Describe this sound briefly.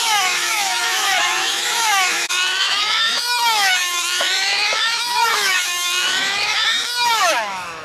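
Small high-revving model aircraft engines of F2C control-line team racers. Their pitch rises and falls with every lap as the models circle, with several engines heard at once.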